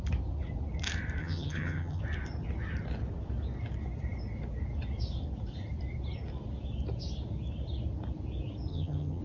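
Wild birds chirping and calling, many short calls overlapping throughout, over a steady low background rumble.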